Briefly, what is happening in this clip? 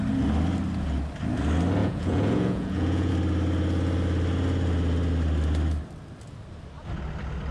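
Toyota Land Cruiser 78 troop carrier's engine revving under load as it climbs over muddy landslide debris: a few short surges.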